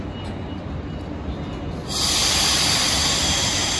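Low rumble of an EP2D electric multiple unit at the platform, then about two seconds in a sudden loud hiss of compressed air from the train's pneumatic system that holds steady.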